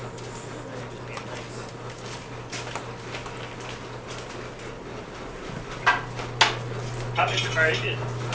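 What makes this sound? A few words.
electrical hum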